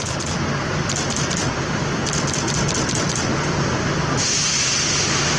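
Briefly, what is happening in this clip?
Lyd1 narrow-gauge diesel locomotive approaching, its engine running as a steady low hum.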